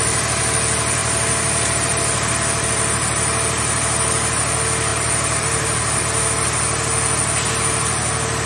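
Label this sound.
hydraulic machine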